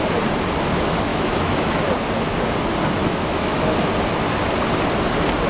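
Steady, loud rush of river water pouring through the open gates of a lock-and-dam and churning below the piers.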